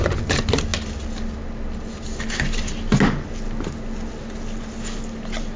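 Trading cards being handled by gloved hands: a few short rustles and light clicks of card and plastic, the loudest about three seconds in.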